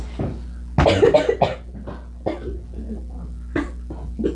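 A person coughing, a short run of several quick coughs about a second in.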